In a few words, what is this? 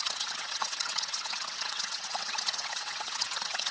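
stream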